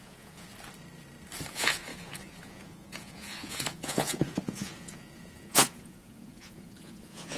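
Paper rustling and crinkling in irregular short bursts as a puppy paws and tugs at a paper instruction booklet, densest about halfway through, with one sharp crackle about six seconds in.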